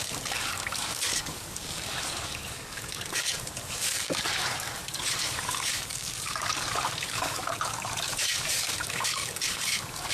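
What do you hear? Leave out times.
Water dribbling and splashing in irregular bursts as hands wash raw rice in a metal pot, lifting the grains through the water and squeezing out wet handfuls, the water trickling back into the pot.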